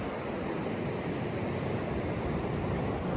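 Steady wash of surf breaking on a sandy beach.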